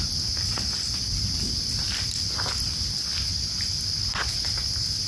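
Crickets trilling steadily in one continuous high drone, with scattered faint taps and one sharper click a little over four seconds in.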